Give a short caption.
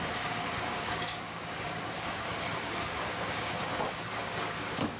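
Sawmill machinery running steadily, a noisy hum with a held whine over it, broken by a few short knocks.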